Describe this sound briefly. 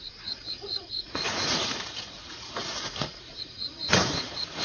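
Irregular rustling swishes of grass being cleared.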